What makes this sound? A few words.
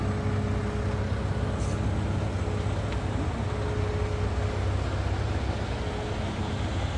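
concrete mixer truck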